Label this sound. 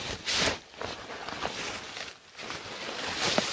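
rustling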